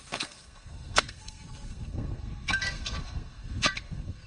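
A metal pipe jabbed into dirt and rocks at a burrow, giving several sharp metallic knocks and clinks over a low scraping rumble.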